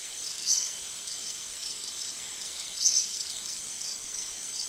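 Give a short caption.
A steady, high-pitched insect chorus.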